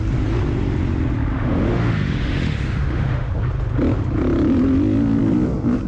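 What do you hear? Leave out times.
Motocross bike engine heard close up from onboard, revving up and falling back over and over as it is ridden hard around a dirt track and shifted through the gears.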